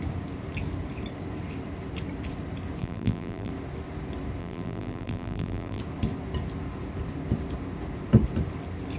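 A kitchen utensil clicking and tapping against a bowl while mashing fermented bean curd, with irregular light clicks and one louder knock near the end, over a steady low hum.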